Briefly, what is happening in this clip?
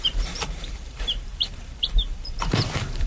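Birds chirping with short, high calls, scattered several times through a quiet outdoor ambience.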